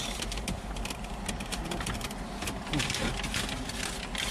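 Plastic takeout soup container and its clear lid being handled and worked at by hand: a run of small plastic clicks and crinkles over a low steady hum.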